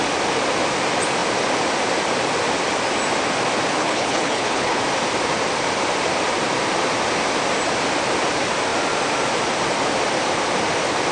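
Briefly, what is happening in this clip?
Steady rushing of a river running through rapids and over stones, an even, unbroken water noise.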